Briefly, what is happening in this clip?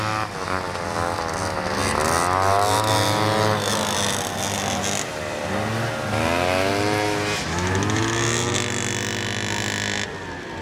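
Several vintage two-stroke snowmobile engines racing, their pitch climbing and dropping over and over as the sleds accelerate out of turns and back off into them, with more than one engine heard at once.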